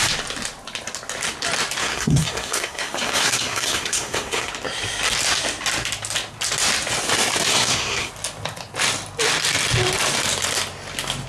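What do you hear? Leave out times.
Thin plastic parts bag crinkling and rustling in uneven bursts as it is worked open by hand, with scattered sharp clicks of small plastic building pieces.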